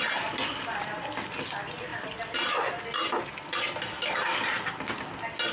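A spatula stirring chicken pieces and potatoes in thick gravy in a cooking pot: irregular wet scrapes and knocks against the pot, with a few quicker flurries, over a light sizzle from the heat.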